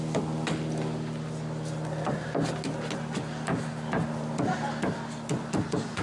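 A toddler's bare feet slapping on wooden deck boards: a run of irregular sharp taps, a few about half a second in, then quicker and thicker from about two and a half seconds in, over a steady low hum.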